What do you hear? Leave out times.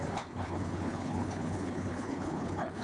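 Hyundai 180LC-7 excavator's diesel engine and hydraulics working hard, with a whine that comes and goes, while its demolition grapple crushes and rips house timber and roofing with repeated cracks and crunches.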